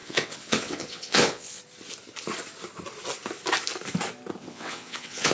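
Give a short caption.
Cardboard shipping box being opened and unpacked by hand: a run of rustles, scrapes and crinkles as the flaps are pulled and an inner box is lifted out.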